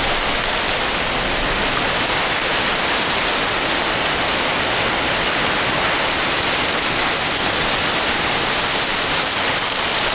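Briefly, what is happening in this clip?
Dense stand of reeds rustling in strong wind: a steady, even hiss of leaves and stems.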